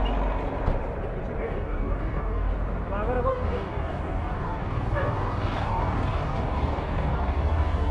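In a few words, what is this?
traffic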